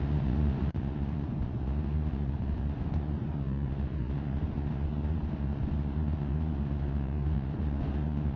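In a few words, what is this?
machinery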